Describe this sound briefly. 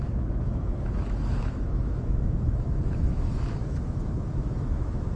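Steady low outdoor rumble with no speech.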